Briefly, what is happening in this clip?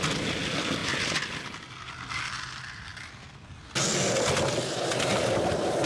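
Skateboard wheels rolling on pavement, with scattered clacks of the board popping and landing.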